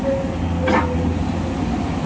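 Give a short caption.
SANY SY215C crawler excavator's diesel engine running steadily under hydraulic load as the machine swings and moves on its steel tracks.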